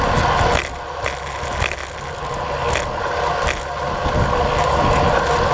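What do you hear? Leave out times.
Road bike riding fast in a group: steady wind noise on the camera with tyres humming on the asphalt, dipping briefly a few times.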